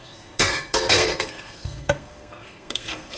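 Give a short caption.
A kitchen utensil stirring against cookware, making irregular clinks and scrapes.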